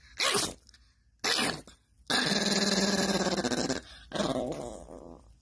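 Small dog growling in annoyance at being woken: two short growls, then a longer drawn-out one and a last one that trails off.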